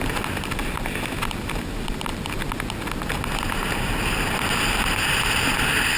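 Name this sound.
snowboard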